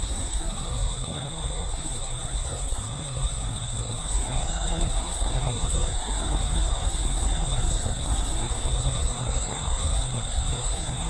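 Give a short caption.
Crickets trilling steadily, a thin high continuous tone, over a low outdoor rumble.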